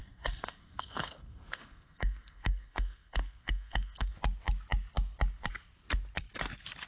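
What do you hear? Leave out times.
Wooden baton striking the spine of a large fixed-blade knife, driving it through dead ash sticks to split kindling.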